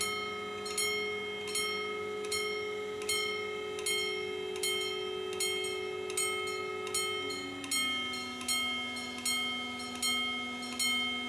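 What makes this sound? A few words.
level crossing bell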